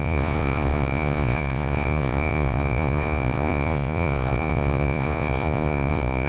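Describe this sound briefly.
Steady outdoor background noise: a low rumble with a continuous thin high-pitched whine over it.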